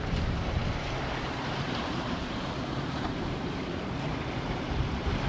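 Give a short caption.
Ocean surf washing against jetty rocks in a steady rush, with wind buffeting the microphone.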